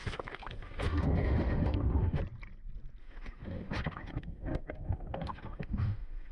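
Water sloshing and splashing with irregular knocks and bumps, loudest between about a half and two and a half seconds in.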